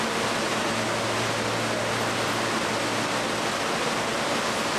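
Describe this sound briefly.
Steady running noise inside an R160 subway car: a constant roar of wheels on rail with an even low hum underneath.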